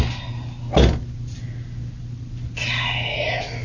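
A bar-length log of cold process soap is turned onto its side and set down on a wooden wire soap cutter: a soft knock just after the start, then one sharp thunk about a second in.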